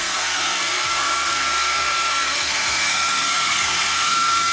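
Hand-held blow dryer running on its low setting: a steady high whine over loud rushing air.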